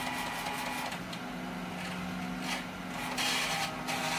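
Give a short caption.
Large-format inkjet printer's mechanism running: a steady machine hum with a pulsing tone under it and a few sharp clicks.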